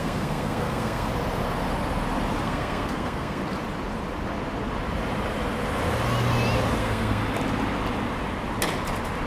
Hase, Kamakura-shi, Kanagawa-ken, Japonia - Kamakura Crossing
Street crossing in front of the Hesadera in Kamakura.